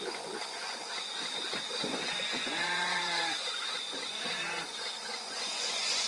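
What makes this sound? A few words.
sheep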